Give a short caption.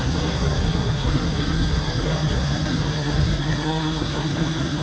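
Six brushless motors and 11x5.5 propellers of a HobbyKing 650X6 hexacopter running steadily in flight, heard up close through a camera mounted on the frame, with a strong steady hum.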